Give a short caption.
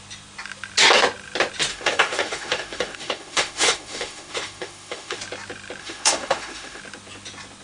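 Handling noises at a workbench.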